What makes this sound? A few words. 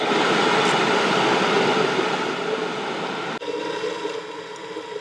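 pouring water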